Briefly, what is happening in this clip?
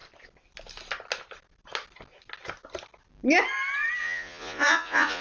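Gift wrapping paper rustling and tearing as a parcel is unwrapped.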